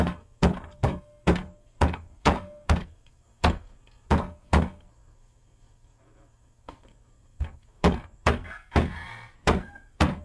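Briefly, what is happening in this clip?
A heavy cleaver chopping through smoked monitor lizard meat and rib bones onto a plastic cutting board.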